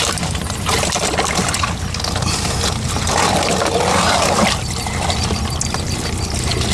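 Wet clumps of farmed mussels being handled at a boat's edge: shells clicking and knocking, with water pouring off in a burst around the middle, over a steady low rumble.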